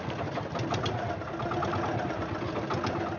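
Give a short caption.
Engine of a small motorized outrigger fishing boat (pumpboat) running at a steady speed while under way.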